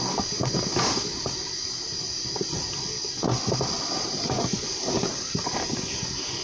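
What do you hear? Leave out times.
Pencil scratching on paper in short, irregular strokes.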